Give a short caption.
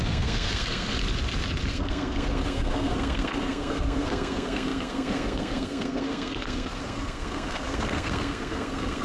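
Wind buffeting the microphone of a camera on a moving bicycle.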